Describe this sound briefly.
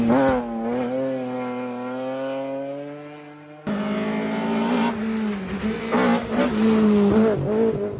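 Rally cars' engines revving hard through stage corners, the pitch sweeping up and down with throttle lifts and gear changes, in three passes cut off abruptly one after another.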